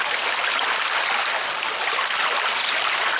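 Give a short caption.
Small, shallow creek flowing and trickling steadily.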